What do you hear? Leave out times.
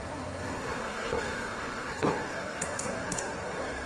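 Metal fork cutting into chicken and knocking against a wooden plate.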